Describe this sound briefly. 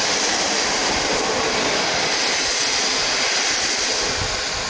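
Passenger train hauled by an EP09 electric locomotive passing close at speed.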